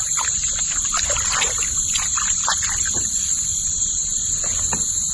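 A steady, high-pitched drone of insects with scattered short chirps, over the light splashing of a hand rinsing in river water beside a kayak.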